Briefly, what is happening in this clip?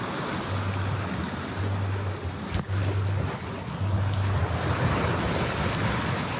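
Sea surf washing over a rocky shore, swelling and easing.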